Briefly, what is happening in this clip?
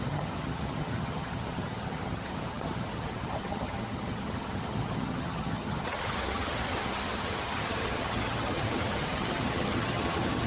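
Steady hiss of hurricane rain and wind.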